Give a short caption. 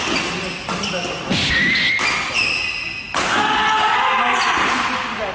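Badminton doubles rallies: rackets crack sharply against the shuttlecock at irregular intervals, mixed with shoes squeaking on the court mats, echoing in a large hall.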